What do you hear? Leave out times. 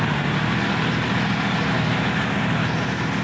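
Sonalika tractor's diesel engine running steadily, heard from the driver's seat as the tractor works through a flooded, muddy paddy field.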